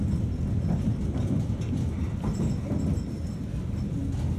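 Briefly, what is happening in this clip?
Tatra T3 tram running along the track, heard from inside the car: a steady low rumble of wheels and running gear, with scattered clicks and knocks.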